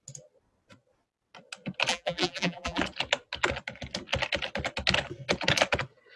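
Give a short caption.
Typing on a computer keyboard: a few scattered key clicks.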